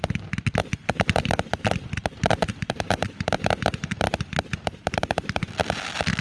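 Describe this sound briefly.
Aerial fireworks firing in a rapid, dense barrage.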